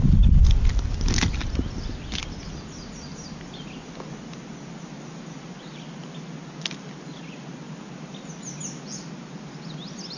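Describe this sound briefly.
Handling noise from landing a small pickerel on a kayak.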